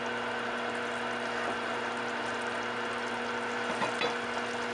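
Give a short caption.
A pot of chili simmering and being stirred with a wooden spoon, which knocks against the pot a few times.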